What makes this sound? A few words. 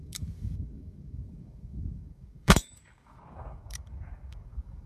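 revolver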